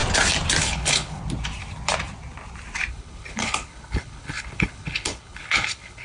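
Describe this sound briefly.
Tarot cards being shuffled and handled.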